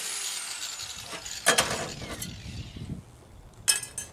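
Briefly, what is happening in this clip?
Corded angle grinder with a thin cut-off wheel slicing through the sheet steel of a car trunk lid. It runs in several long cuts with a high whine, and the motor winds down with a falling pitch in the pauses between cuts.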